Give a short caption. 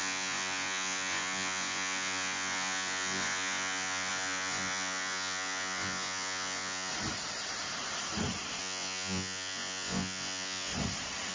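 Stanier 'Black 5' two-cylinder 4-6-0 steam locomotive 45212 starting a train. A steady loud hiss of escaping steam comes first.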